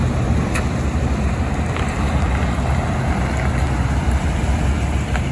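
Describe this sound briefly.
2019 Chevrolet Silverado 1500 pickup driving slowly across a parking lot and pulling up.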